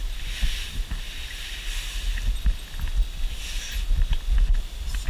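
Muffled low thumps and knocks from someone moving about and handling gear at close range, over a faint steady hiss. The loudest knocks come near the end.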